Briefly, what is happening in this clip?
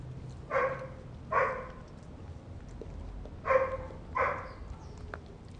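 A dog barking: two pairs of short barks.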